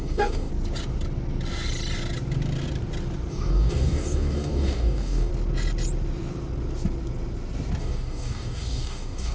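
Steady low rumble of a car on the move, swelling for a couple of seconds midway, with a sharp click near the end.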